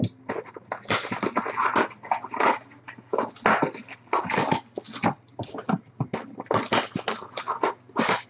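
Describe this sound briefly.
Trading-card packaging being handled.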